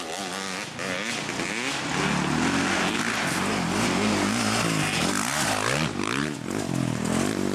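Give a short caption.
Dirt bike engine revving hard and easing off again and again as the bike rides past on a dirt track, its pitch rising and falling with each change of throttle.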